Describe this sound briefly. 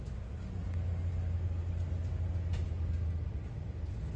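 Cabin rumble of a small shuttle bus on the move: steady engine and road noise, low and loud, that shifts in level a couple of times, with a few light rattles.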